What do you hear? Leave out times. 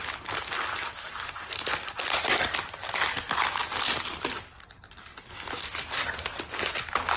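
Scissors cutting open a metallic foil bubble mailer and the foil-plastic envelope crinkling as it is handled.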